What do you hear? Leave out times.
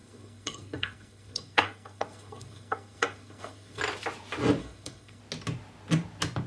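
Metal clamp parts and clamping-lever hardware clicking, clinking and scraping as they are handled and fitted together, in scattered knocks.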